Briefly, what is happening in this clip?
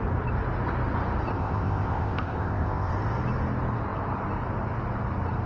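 City street traffic: steady road noise of passing cars.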